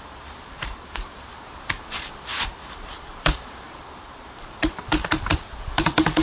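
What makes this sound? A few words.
wooden logs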